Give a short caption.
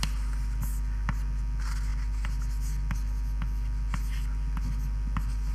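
Steady low mains hum under irregular light taps and a few short scratchy strokes of handwriting.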